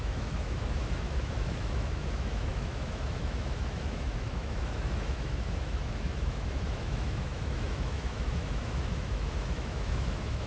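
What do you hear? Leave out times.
Wind buffeting the phone's microphone: a steady, loud, gusty low rumble with a hiss above it.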